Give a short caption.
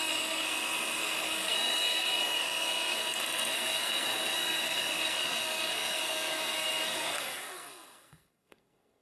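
Electric hand mixer running at a steady speed, its twin beaters whipping whole eggs and sugar in a glass bowl to a pale, thick foam for a sponge cake.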